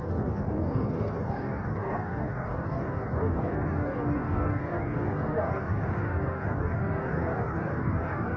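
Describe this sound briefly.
Massey Ferguson farm tractor's diesel engine running steadily at low revs as it slowly pulls a float, with people chatting around it.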